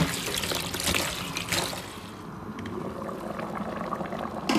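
Thick cocoyam soup bubbling in a pot, with crackling pops that are busiest in the first two seconds, quieter through the middle, and a louder burst near the end.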